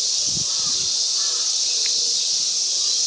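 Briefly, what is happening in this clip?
Steady high buzzing of cicadas in summer, with crows cawing repeatedly over it.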